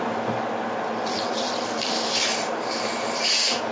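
Screw cap of a plastic bottle of bottle-carbonated water kefir being loosened, letting the built-up gas escape in a few short hisses, the loudest near the end.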